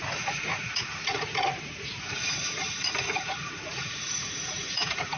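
Sharp metallic clicks from hand-tool work during a valve adjustment on a Mitsubishi 4G13 engine with its rocker cover off: about five clicks, irregularly spaced, the loudest near the end, over a faint steady background noise.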